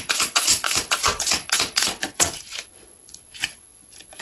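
Tarot cards being shuffled by hand: a quick run of crisp clicks and slaps, several a second, thinning to a few scattered taps about three seconds in.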